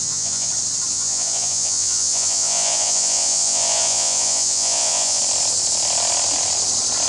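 A steady, high-pitched chorus of insects in the summer woods, swelling slightly, with softer pulsing sounds lower down about once a second.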